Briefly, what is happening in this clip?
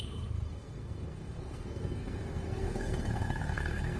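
Street traffic on a wet road.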